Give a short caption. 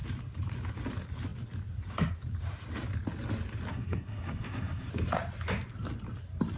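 Craft materials handled on a work surface.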